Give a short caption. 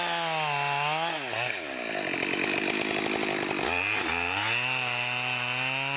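Husqvarna 572XP two-stroke chainsaw cutting through a large maple log at full throttle. The engine pitch repeatedly sags and recovers as the chain loads up in the cut.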